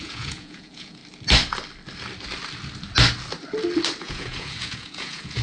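A ballpoint pen jabbing and scraping at a bubble-wrapped plastic package to tear it open: plastic crinkling, with two sharp pops about a second and a half apart.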